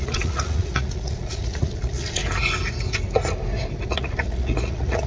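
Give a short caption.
Close-up mouth sounds of someone eating fried food, chips and a fried chicken burger: soft chewing with scattered small crunches and wet mouth clicks throughout, over a low steady hum.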